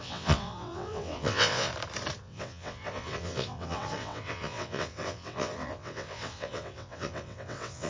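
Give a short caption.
Backyard hens clucking.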